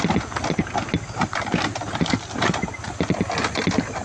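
Irregular hard knocks and clatter, several a second and uneven in loudness, with one sharp knock about half a second in.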